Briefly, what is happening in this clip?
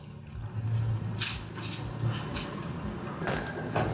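Slices of pork belly going into a pot of boiling water to blanch: a few sharp knocks against the pot.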